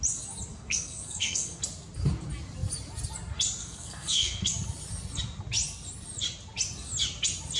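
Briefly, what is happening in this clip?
Baby macaque crying.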